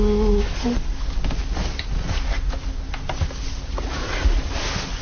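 A woman's voice holds a few short, steady notes in the first second, then breaks off. A low steady rumble with scattered light knocks follows.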